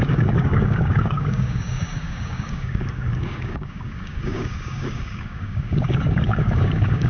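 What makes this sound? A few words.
scuba bubbles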